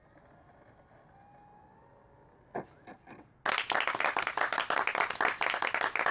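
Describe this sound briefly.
Electric motor and propeller of a Dynam F6F Hellcat RC plane. A faint whine comes first.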